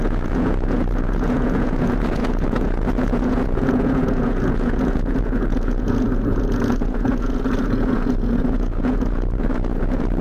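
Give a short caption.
ATV engine running steadily while riding along a dirt trail.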